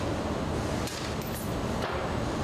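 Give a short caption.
Metal clinks and knocks of a hoist chain, hook and wire basket against a steel centrifuge drum.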